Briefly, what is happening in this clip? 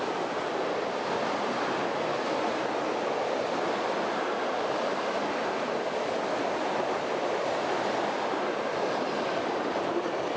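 ED4M electric multiple unit running past close alongside a platform at speed: a steady, loud rush of wheel and rail noise as its cars go by.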